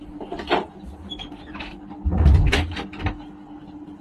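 A person chewing chicken eaten by hand: short wet smacks and clicks of mouth and fingers, with one louder, muffled bump about two and a half seconds in.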